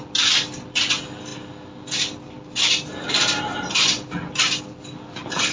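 Small kitchen knife cutting an onion held in the hand: a series of short, quiet crisp cuts at an uneven pace.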